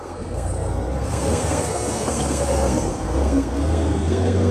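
Engine of a PAZ 320540-22 city bus (ZMZ-52450A) running close by, a low rumble that swells about half a second in and then holds steady, with a steady hiss above it.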